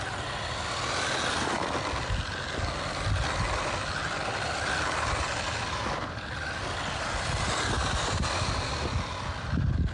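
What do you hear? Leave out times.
Small brushed electric motor whining, with tyre noise on rough asphalt, from a 1/16-scale SG-1603 RC drift truck running on street tyres.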